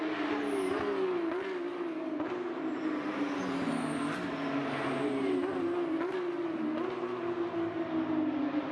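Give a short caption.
Porsche 911 GT3 Cup racing cars passing at speed. The engine note climbs and drops back again and again as the gears change.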